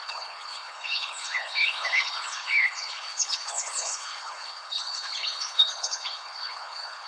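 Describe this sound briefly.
Many small songbirds chirping and trilling in quick, overlapping calls over a steady soft wash of sea, with a thin constant high tone like an insect's drone.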